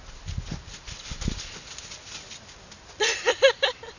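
Low thumps and rustling, then about three seconds in a small dog gives about four quick, high yaps in a row.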